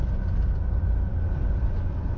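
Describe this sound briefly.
Semi-truck driving down the road: a steady low engine drone and road rumble, with a faint steady whine above it.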